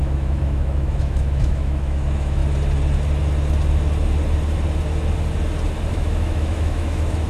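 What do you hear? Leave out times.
Car driving at motorway speed, heard from inside: a steady low drone of engine and tyre-on-asphalt noise.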